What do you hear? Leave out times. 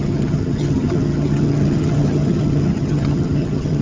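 Cabin noise of a Boeing 737 Next Generation taxiing: its CFM56-7B jet engines at taxi idle and the rolling airframe give a steady low rumble.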